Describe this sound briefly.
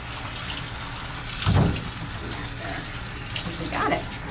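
Water spraying steadily from a hand-held grooming hose, rinsing shampoo out of a wet dog's coat in a stainless-steel tub.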